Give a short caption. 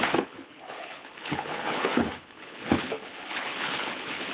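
Clear plastic wrapping bag crinkling and rustling as it is pulled off a drill press head, with a few dull bumps of the unit against its box.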